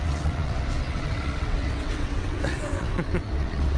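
Loud, steady low rumble of street traffic noise.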